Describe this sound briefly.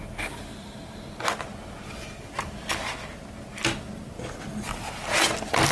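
Hand-stitching and handling of leather: waxed thread drawn through punched holes in short rasping pulls, mixed with taps and rustles of the leather pieces.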